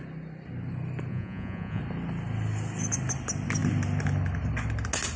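A motor vehicle's engine rumbling, growing louder from about half a second in and easing off near the end, with two sharp clicks, the louder one near the end.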